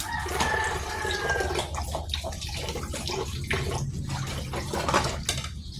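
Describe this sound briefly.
Tap water running into a plastic washbasin while dishes are rinsed and handled.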